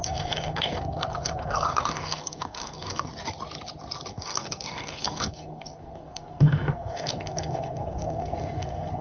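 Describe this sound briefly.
Hands squeezing, pressing and stretching glittery slime, making sticky clicks and crackles in irregular bursts.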